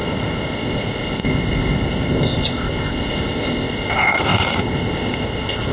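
Metal cake tin full of batter rattling against the counter in two short bursts about four seconds in: knocked to bring air bubbles up out of the batter.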